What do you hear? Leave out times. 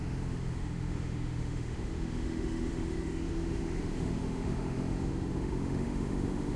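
Motorcycle engine running at road speed.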